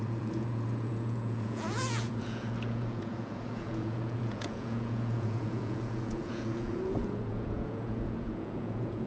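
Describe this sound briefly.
Ninebot electric kick scooter riding over a concrete floor, a steady low hum and rumble from the motor and tyres.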